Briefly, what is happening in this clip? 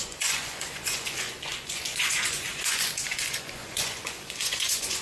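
Packaging being handled: scratchy crinkling and rustling in irregular bursts, with a few sharp clicks in between.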